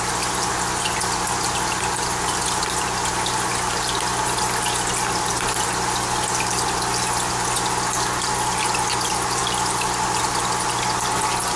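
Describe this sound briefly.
Aquarium filter returning water to the tank: a steady trickle with a low hum.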